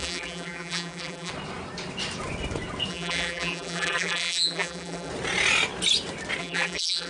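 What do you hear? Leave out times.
A flock of lovebirds chattering with many short, shrill chirps and squawks, a few of them sharply louder, mixed with wings fluttering as the birds shuffle and flap about.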